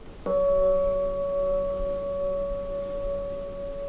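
A single struck bell-like tone that starts suddenly about half a second in, then rings on steadily with a few clear pitches, barely fading.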